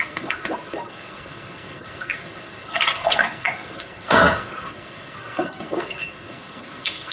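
Irish cream pouring into a shot glass and then into a metal cocktail shaker, with light clinks of glass and bottles being handled and set down. About four seconds in comes one sharp clank, the loudest sound.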